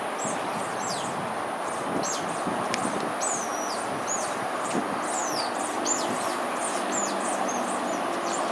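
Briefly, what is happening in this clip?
Steady hum of distant road traffic from an expressway.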